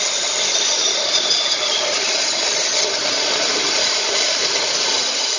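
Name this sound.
band saw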